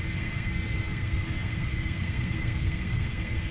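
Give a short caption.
Steady machinery hum in a Gulfstream G450 cockpit while the aircraft sits on the ground with its systems powered. There is a low rumble with two constant whining tones, one high and one low, that do not change.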